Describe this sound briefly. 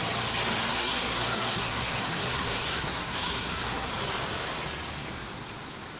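Car driving through city traffic: a steady road and engine rumble.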